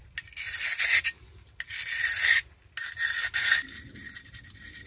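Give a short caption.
Knife blade being sharpened on a handheld flat sharpening stone.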